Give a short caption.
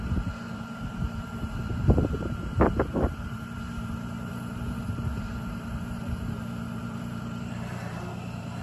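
Bucket truck's engine idling steadily, a low even hum with a faint steady whine above it. A few thumps and bumps break in.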